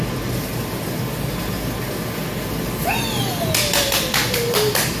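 A steady low hum in a small kennel room. About three seconds in, a long thin whistle-like tone slides downward, then a quick run of about six sharp taps follows.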